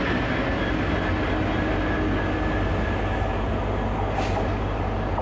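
Class 66 diesel locomotive's two-stroke V12 engine running steadily as the locomotive passes and draws away, the sound easing slightly. A short hiss comes about four and a half seconds in, then a few sharp clicks.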